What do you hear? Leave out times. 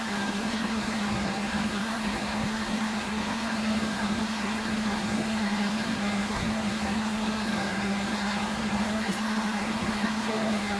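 Cooling fans of rack-mounted network switches and servers running steadily: a constant whir with a strong low hum.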